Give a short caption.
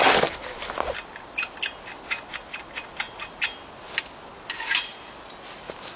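A saw blade drawn from its sheath with a rustling scrape.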